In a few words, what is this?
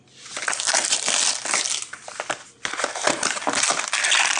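plastic wrapper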